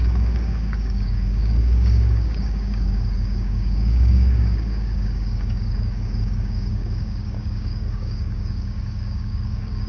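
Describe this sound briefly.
Insects chirring steadily in the grass over a low outdoor rumble.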